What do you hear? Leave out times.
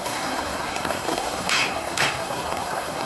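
Pot of cockles cooking over heat: a steady bubbling hiss.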